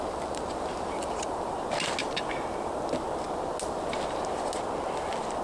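Sticks of wood knocked together and laid onto a smoking campfire of wet wood: a quick cluster of three or four sharp knocks about two seconds in, then single clicks every second or so, over a steady hiss.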